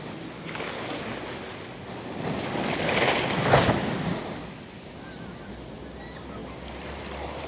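Ocean waves washing onto the beach: a steady wash of surf, with one wave breaking and rushing up loudest about two and a half to three and a half seconds in before it settles back.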